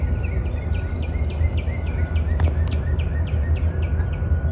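Songbirds chirping: a quick run of short, downward-sliding chirps, about three a second, that thins out in the last second or so, over a steady low rumble and a faint thin steady tone.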